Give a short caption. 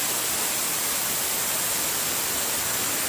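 Lockheed L-1011 TriStar auxiliary power unit, a Pratt & Whitney ST6L-73 twin-shaft gas turbine derived from the PT6, running steadily: a loud, even rushing noise with a thin high whine on top.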